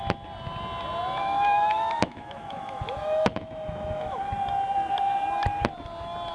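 Aerial fireworks shells bursting: irregular sharp bangs, several close together at times. Long tones that waver and glide in pitch run underneath.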